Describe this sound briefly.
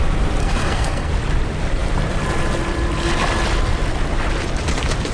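Windy riverside ambience with a steady low rumble.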